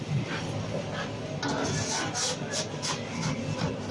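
Clacks and knocks of work at a pizza oven, with a pizza peel being handled at the counter. A short hiss comes at the very start, then from about halfway a run of sharp knocks, a few a second, the loudest near the end.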